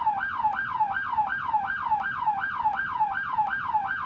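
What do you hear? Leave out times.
American police yelp siren, slow version.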